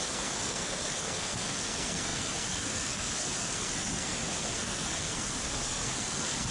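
Small waterfall and its rocky stream rushing steadily: a constant, even roar of falling and tumbling water.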